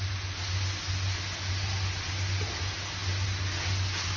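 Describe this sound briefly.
Metal spatula scraping and knocking against a steel wok, in irregular clicks, as small pieces of food are stir-fried sizzling in oil.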